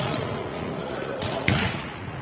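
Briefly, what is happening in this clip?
Basketball bouncing on a hardwood gym floor during a game, the impacts echoing in a large hall, with brief high squeaks and players' voices.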